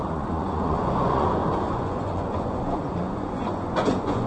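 Bicycle rolling over stone paving, a steady low rumble that eases as it slows, with a short click about four seconds in as it comes to a stop at the bike rack.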